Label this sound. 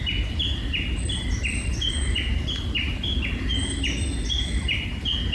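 bird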